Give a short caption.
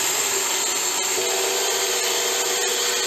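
Bench drill press starting up and running with a steady whine while a step drill bit cuts through 5 mm steel sheet.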